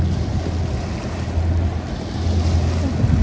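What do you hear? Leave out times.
Wind buffeting the microphone over the wash of water, with a strong low rumble that swells and fades underneath.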